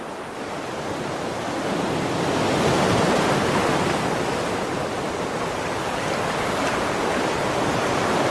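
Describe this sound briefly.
Ocean surf: a steady wash of waves on a shore that swells and ebbs slowly, building to three broad peaks.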